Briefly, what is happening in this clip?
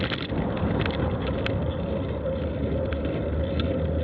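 Steady wind and movement noise on a moving camera.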